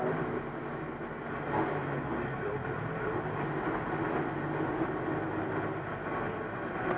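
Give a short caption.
Steady engine and wet-road tyre noise heard inside a truck cab, with indistinct radio talk running underneath.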